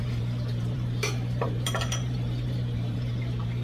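A steady low hum from running aquarium equipment, with water movement and a few light clicks about one to two seconds in.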